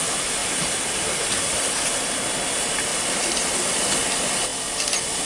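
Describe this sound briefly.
Two steam locomotives double-heading a train, rolling slowly with a steady hiss of steam escaping at the cylinders.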